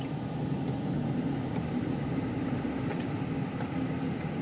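Steady engine and road rumble of a moving vehicle, heard from inside it.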